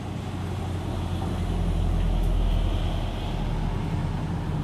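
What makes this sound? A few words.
rain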